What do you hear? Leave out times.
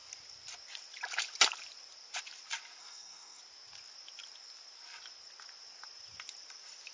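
Water and mud sloshing, with scattered short splashes and knocks, over a steady high-pitched drone of insects.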